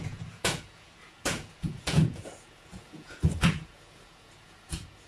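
Soft play ball striking a door-mounted Kaiser KW-577 toy basketball backboard and rim, then bouncing on the floor: about eight irregular knocks and thuds, the loudest a little past two seconds in.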